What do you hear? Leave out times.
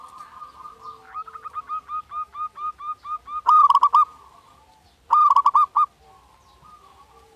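Zebra dove (perkutut) singing.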